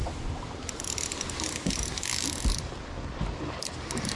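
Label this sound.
wind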